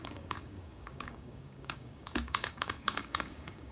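Hard plastic clicks and rattles from a 2002 Mattel Skeletor action figure being worked by hand to show off its action feature. A few separate clicks come first, then a quick run of clicks past the middle.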